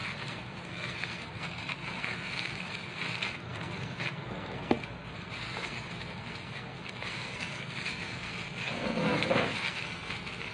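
Bubble-wrap packaging rustling and crinkling as it is handled and pulled out of a box, with a sharp click about five seconds in and a louder burst of handling about nine seconds in.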